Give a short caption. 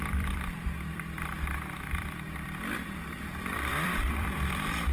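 Close, on-board sound of a 250 cc motocross bike's engine revving hard and easing off again and again as it is ridden around a dirt track, with wind noise on the microphone.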